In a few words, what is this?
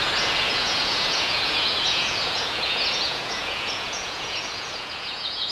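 songbirds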